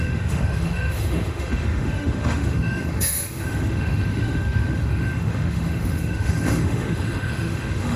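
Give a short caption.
Double-stack intermodal well cars of a freight train rolling past at a grade crossing: a steady, loud rumble of wheels on rail.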